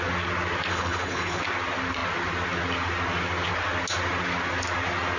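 Sparse light clicks and crackles from a plastic soda bottle being handled, the sharpest about four seconds in, over a low steady hum.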